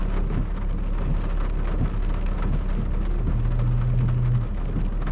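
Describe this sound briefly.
Heavy rain pelting down in a dense, steady patter over a constant low rumble.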